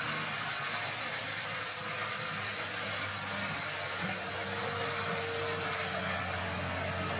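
Tractor-mounted forestry mulcher at work: its rotor drum grinds into the ground and woody debris with a steady, dense hiss, over the steady running of the tractor's diesel engine.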